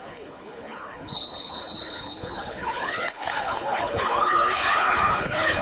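Spectator chatter, then a steady high whistle for about a second and a half. A single sharp crack halfway through is a starter's pistol starting the 4x200 relay, and spectators' yelling and cheering grows louder after it.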